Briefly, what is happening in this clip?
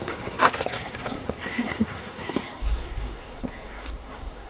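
A golden retriever playing in snow, with irregular crunching steps through the snow.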